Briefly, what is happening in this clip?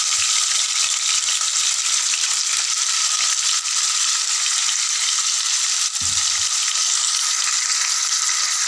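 Yoghurt-marinated chicken pieces sizzling as they fry in hot oil and ghee in a nonstick wok.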